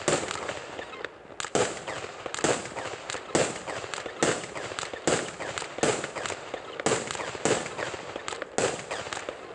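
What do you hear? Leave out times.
Lesli Brutus firework battery firing.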